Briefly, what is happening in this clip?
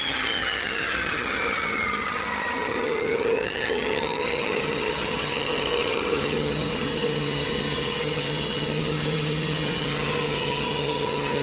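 Abrasive cut-off saw (Yato YT-82181) with a DeWalt cutting disc.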